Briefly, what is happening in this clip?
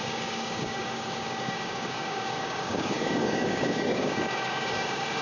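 International 1480 axial-flow combine harvesting soybeans: its diesel engine and threshing machinery running steadily, a hum with several whining tones. It grows louder as the combine draws nearer.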